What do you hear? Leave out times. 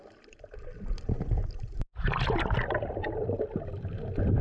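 Sea water splashing and gurgling in irregular strokes.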